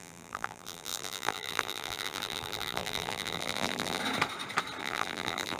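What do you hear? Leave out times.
Accucraft Ruby live steam locomotive running, heard from close behind its tender.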